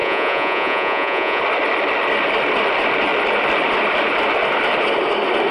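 Model goods train of box vans running close past on the layout track, its wheels on the rails making a steady rolling noise.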